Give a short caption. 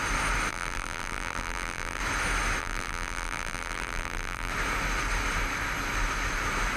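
Honda CBF500 motorcycle cruising at steady speed: constant wind rush over the helmet-mounted microphone with the engine's drone underneath, no change in pace or gear.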